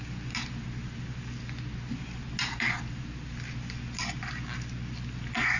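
A handful of short, light clicks and taps, spaced a second or two apart, the last slightly longer, over a faint steady low hum.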